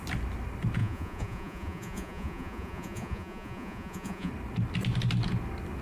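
Computer keyboard keystrokes and mouse clicks: a few scattered clicks, then a quick run of keystrokes about four and a half seconds in and one more click near the end.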